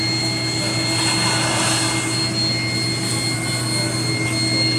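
Steady machine hum and hiss of aquarium filters and pumps, with a low drone and a couple of faint, thin high whining tones that hold level throughout.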